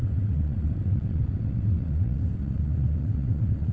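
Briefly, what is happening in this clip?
Jet airliner cabin noise heard from a window seat over the wing: a steady low rumble of engines and airflow during the descent on approach to land.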